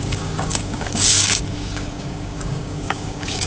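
A cat playing with a catnip toy mouse: scattered soft ticks and scuffs of paws, claws and teeth on the toy and the carpet, with one brief, louder rustle about a second in.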